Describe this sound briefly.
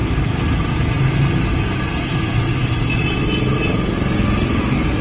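Steady street traffic noise, with car and motorbike engines running on the road.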